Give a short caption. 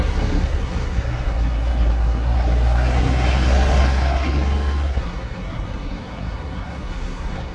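City buses pulling away and passing through a street junction one after another, engines running over street traffic noise.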